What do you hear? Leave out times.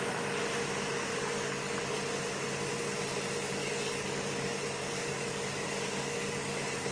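Machinery running with a steady, even hum.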